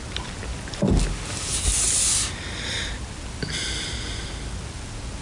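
A single dull thump about a second in, as an arm comes down on a table, followed by a few short stretches of rustling from the body shifting position.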